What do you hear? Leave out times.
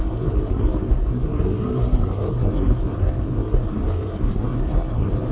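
Car cruising at motorway speed: a steady low rumble of tyres on the road and the engine.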